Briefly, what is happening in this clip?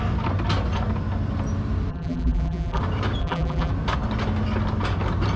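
Hydraulic excavator's diesel engine running steadily, heard from inside the cab, with repeated knocks and rattles as the bucket is curled in and out.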